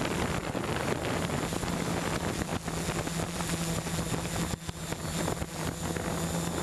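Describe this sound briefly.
Hexacopter's six motors and propellers running with a steady hum, recorded from the aircraft itself, with wind buffeting the microphone.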